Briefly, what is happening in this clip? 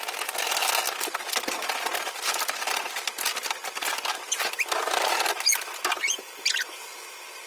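Scouring pad scrubbing a soapy bathtub wall and rim, rubbing and squeaking in quick irregular strokes.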